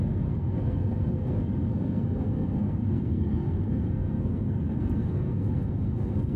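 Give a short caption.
Airbus A320neo cabin noise during takeoff and initial climb: a loud, steady low rumble of the jet engines at takeoff power, with a steady hum tone running through it.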